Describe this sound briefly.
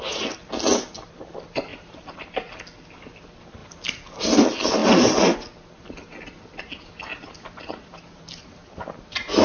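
Close-miked eating of cheese-topped tteokbokki: wet chewing and mouth sounds.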